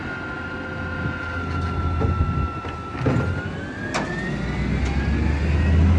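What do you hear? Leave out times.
Side-loading garbage truck running: a steady engine throb with a held whine.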